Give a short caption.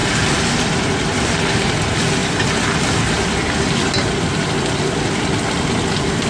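Chunks of meat and small whole onions sizzling in a frying pan while a spatula stirs them, with a steady low hum underneath.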